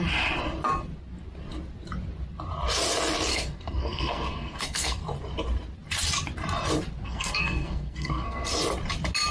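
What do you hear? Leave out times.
Close-up eating sounds: slurping chicken noodles, chewing, and crunching a kerupuk cracker, with many short clicks of chopsticks against a stainless-steel bowl.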